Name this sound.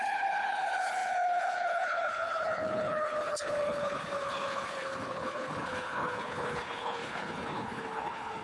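fire truck siren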